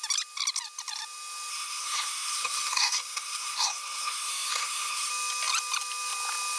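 Hand tools working on the metal amplifier chassis, giving short, scattered squeaks that fall in pitch, over a steady hiss.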